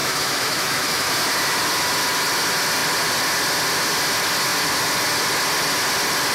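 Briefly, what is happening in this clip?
Detroit Diesel 6-71 two-stroke inline-six diesel engine running loud and steady.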